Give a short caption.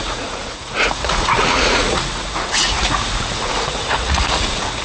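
A horse and dogs moving about on grass: irregular scuffling footfalls with a few sharp clicks.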